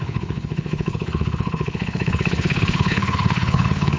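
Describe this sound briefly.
1973 Harley-Davidson SX350's single-cylinder engine as the motorcycle is ridden in loops.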